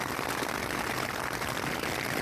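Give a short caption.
Heavy rain drumming on a tarp flysheet, heard from underneath it.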